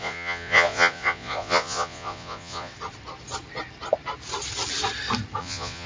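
American Bully dog panting hard and fast, about four quick breaths a second.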